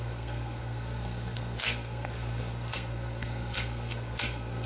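A steady low hum with four sharp clicks over it in the last three seconds, the first of them the loudest.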